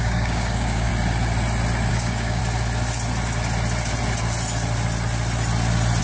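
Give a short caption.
Goldoni Aster 45 compact tractor's engine running steadily under load, driving a rear-mounted Sicma TE 160 flail mower that shreds grass, with a steady high whir and occasional crackles from the cutting.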